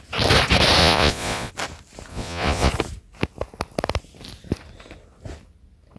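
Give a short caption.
Handling noise from a phone being repositioned with socked feet: fabric rubbing and scraping right against the microphone, with scattered clicks and knocks.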